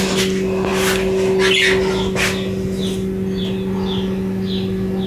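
Ducklings peeping: a run of short, falling peeps, about two or three a second, in the second half, with a few fainter sounds before them. A steady low hum runs underneath.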